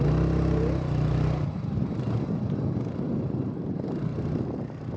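Small motor scooter engine running: a steady hum for about the first second and a half, then a rougher, noisier rumble.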